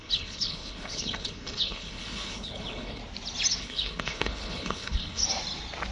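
Small birds chirping intermittently, short high chirps about every second, with a few sharp light clicks among them.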